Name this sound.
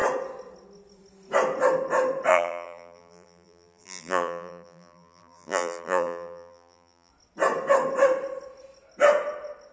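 dog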